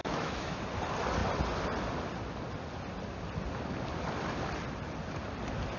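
Sea surf washing and breaking against a rocky shore in a steady, swelling rush, with wind buffeting the microphone.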